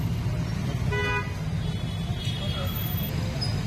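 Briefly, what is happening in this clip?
Busy road traffic with a steady low rumble and vehicle horns honking in short toots.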